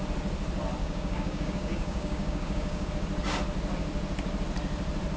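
Steady low mechanical hum of a running machine in the workshop, with one short rustle about two-thirds of the way through and a couple of faint ticks.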